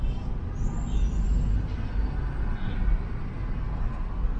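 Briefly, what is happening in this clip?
Steady low rumble of a car driving through city traffic.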